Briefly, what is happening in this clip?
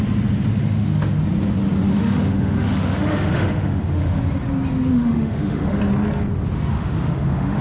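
Drift car engines running.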